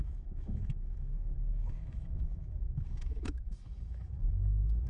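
Car cabin noise while driving: a steady low engine and road rumble, with a few sharp clicks and knocks, the loudest about three and a half seconds in.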